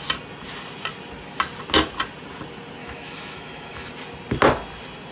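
3D-printed plastic grille pieces being handled and pushed together on a mat: a few light clicks and taps, with a louder knock about one and a half seconds in and the loudest, sharp knock near the end.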